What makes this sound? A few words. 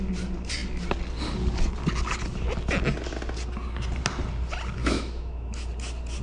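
spray bottle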